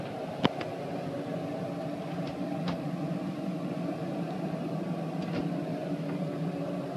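A motor's steady hum with several tones, like an appliance running. Over it, one sharp click about half a second in as the wooden cabinet door is opened, and a few fainter ticks later.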